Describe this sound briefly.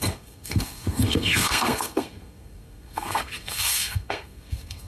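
Paper rustling and crinkling from handling planner pages and stickers, in short irregular bursts with a few sharp clicks.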